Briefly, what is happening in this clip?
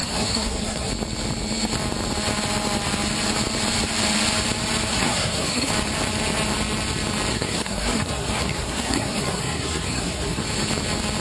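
Hexacopter's six electric motors and propellers running in flight, heard up close from the onboard GoPro HD Hero: a steady multi-tone whirring hum over a rough low rush of air.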